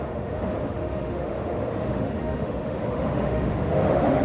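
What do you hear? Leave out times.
Street traffic with a low engine drone.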